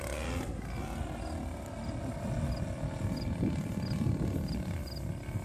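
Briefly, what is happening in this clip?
60cc DLE two-stroke gas engine of a radio-controlled Yak 54 aerobatic plane running at high throttle.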